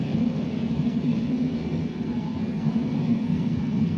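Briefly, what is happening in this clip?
Passenger train coaches running past at speed, a steady rumble of wheels on rail.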